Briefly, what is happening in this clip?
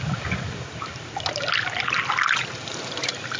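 Canoe paddle strokes: water pouring and trickling off the paddle blade.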